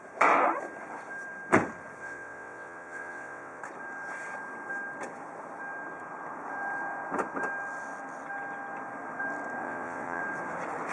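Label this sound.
trunk lid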